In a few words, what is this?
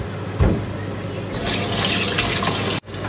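running water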